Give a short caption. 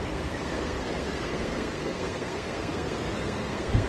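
Steady rushing noise of running water, like a fast stream or river.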